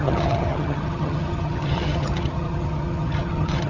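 A fishing boat's engine running with a steady low hum, with a few sharp clicks in the second half.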